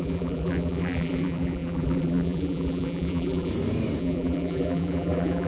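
Many motorcycle, dirt bike and quad engines running together, with engine pitch rising and falling as bikes rev and ride past.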